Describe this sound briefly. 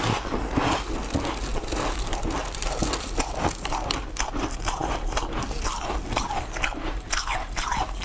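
Biting and chewing a brick of frost ice frozen overnight: a dense, unbroken run of crisp crunches as the ice is bitten off and ground between the teeth.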